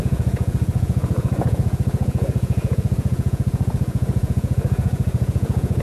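Motorcycle engine running steadily while riding, a low even throb.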